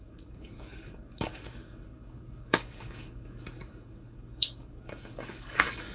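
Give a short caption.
Hands unpacking a pocketknife from its box and metal tin.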